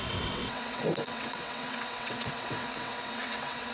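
A few light clicks of kitchenware, the sharpest about a second in, over a faint steady hum, as egg custard mixture is poured from a glass jug into foil tart shells on a metal baking sheet.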